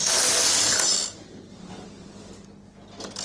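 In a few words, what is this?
knitting machine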